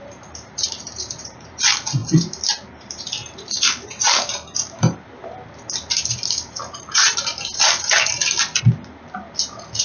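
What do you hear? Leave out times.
Packs of Upper Deck hockey cards and the cards inside being handled: irregular crinkling and rustling of wrappers and card stock, with sharp clicks and snaps.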